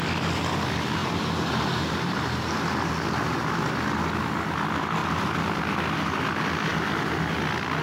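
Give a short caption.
Boeing Stearman biplane's radial engine and propeller running steadily at low power while taxiing.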